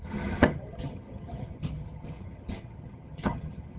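Marble tiles being set down on a stack of marble tiles, hard stone knocking on stone: a sharp knock about half a second in, another near the end, and lighter knocks between.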